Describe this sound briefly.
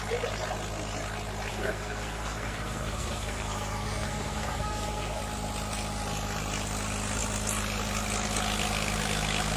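1972 Massey Ferguson 135 tractor's engine running steadily under load, pulling a harrow through tilled soil.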